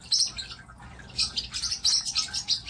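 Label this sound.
parrotlet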